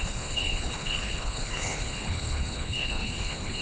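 Night-time forest insect chorus: a steady high-pitched drone with short chirps repeating about once or twice a second.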